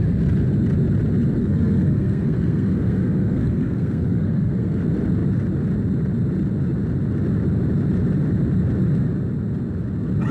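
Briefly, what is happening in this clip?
Loud steady low rumble inside an airliner cabin as the plane rolls along the runway after landing: the engines and the wheels on the tarmac.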